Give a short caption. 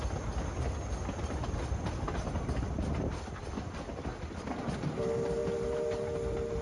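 Steady rolling rail noise and wheel clicks from a train riding behind East Broad Top No. 16, a narrow-gauge Baldwin 2-8-2 steam locomotive.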